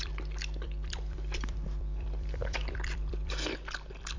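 Close-miked chewing of soft braised fish, with small wet mouth clicks at an irregular pace.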